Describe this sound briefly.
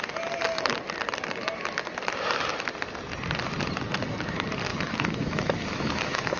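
Rain falling, a steady patter of drops made of many small irregular ticks.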